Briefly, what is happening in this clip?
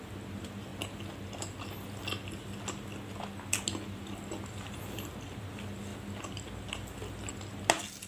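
Close-miked chewing of soft, saucy tapioca snacks, with a metal spoon now and then clinking and scraping against the serving dish in sharp clicks. A steady low hum runs underneath.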